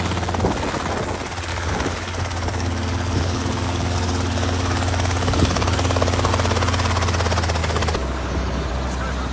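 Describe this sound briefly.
Robinson R22 helicopter hovering low to land, its rotor and piston engine running with a steady low drone over a rushing noise.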